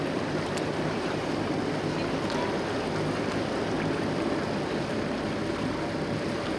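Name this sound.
boat engine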